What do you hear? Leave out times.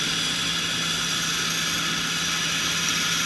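Steady mechanical drone of a combine harvester: a constant low hum with a hiss and several high-pitched whines over it, unchanging throughout.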